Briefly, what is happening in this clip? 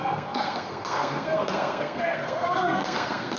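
Inline roller hockey in play: irregular sharp clacks and knocks of sticks, puck and skates on the plastic rink floor, over the continuous voices of players and onlookers.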